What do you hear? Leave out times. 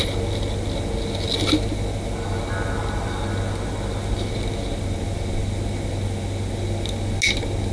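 Wire clippers snipping small wire nails.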